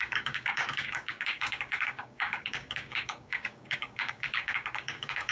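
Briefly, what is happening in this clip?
Steady fast typing on a mechanical keyboard fitted with Gateron Baby Kangaroo tactile switches: a dense run of keystroke clacks with a few short pauses.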